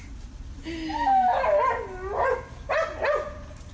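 A dog whining with a wavering, bending pitch for about a second and a half, then two short, sharp yips about three seconds in.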